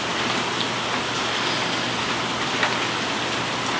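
Steady rushing noise, like heavy rain or fast water, with two or three faint light clicks.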